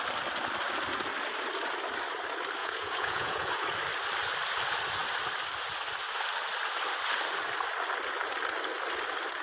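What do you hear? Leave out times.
Loud, steady rush of muddy water flowing from a tubewell along an irrigation channel.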